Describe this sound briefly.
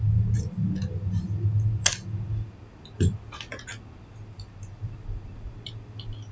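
An iPhone XS being handled and opened on a silicone repair mat: scattered sharp clicks and taps of the phone and a plastic opening pick.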